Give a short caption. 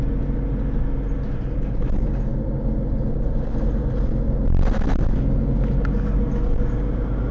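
Mercedes-Benz Citaro G C2 articulated bus's diesel engine idling steadily while the bus stands still, with a few short sharp clicks over it.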